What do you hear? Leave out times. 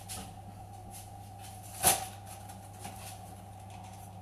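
Packets and objects being rummaged and handled in a kitchen wall cupboard: scattered light knocks and rustles.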